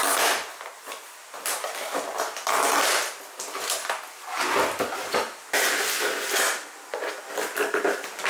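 Cardboard box being unpacked by hand: plastic strapping bands snipped and pulled free, then packing tape slit with a box cutter near the end, heard as a series of short scraping, rustling bursts.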